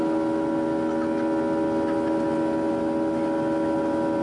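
Boeing 737-800's CFM56-7B turbofan engines at climb power, heard from inside the cabin: a steady rush of noise with a constant drone of several held tones underneath.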